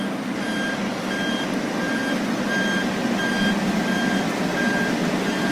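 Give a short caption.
Diesel dump truck backing up.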